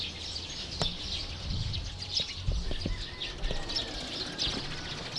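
Birds chirping outdoors: short, high chirps repeated roughly twice a second over a steady low rumble.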